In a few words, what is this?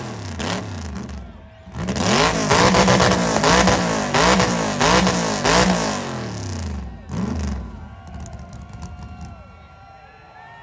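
pickup truck engine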